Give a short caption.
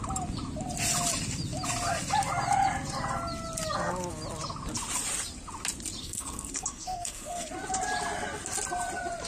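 Domestic chickens clucking over and over in strings of short calls.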